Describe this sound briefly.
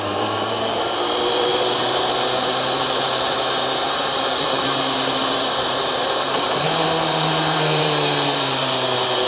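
Kawasaki ZX-10R inline-four engine under way.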